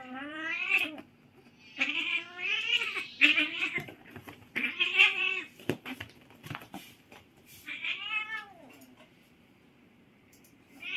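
Siamese cats yowling while they wrestle: about six drawn-out calls, each about a second long, rising and then falling in pitch, with short gaps and a few knocks in between. The calls stop for a couple of seconds, and one more starts near the end.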